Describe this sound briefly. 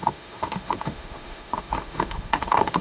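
Plastic clicks and knocks of a Kia Rio door-mirror cover being pressed into place by hand.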